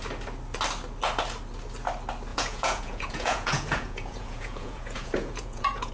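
Tableware clatter: chopsticks and utensils knocking against dishes and a griddle in a string of irregular, sharp clicks over a steady low hum.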